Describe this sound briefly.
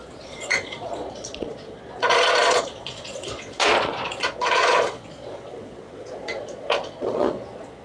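Peanuts frying in hot oil in a pot, with several short bursts of sizzling as they go into the oil.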